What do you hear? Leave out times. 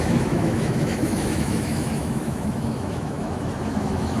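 Diesel tractor engine running as a Massey Ferguson tractor drives along a road, mixed with heavy road traffic of lorries and a motorbike.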